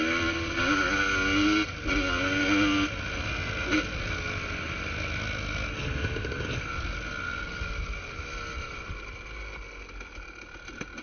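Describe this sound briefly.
2000 Honda CR250R single-cylinder two-stroke engine revving hard, its pitch climbing and dropping over and over as the rider accelerates and shifts along the trail.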